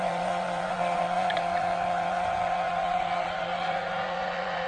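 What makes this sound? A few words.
heat gun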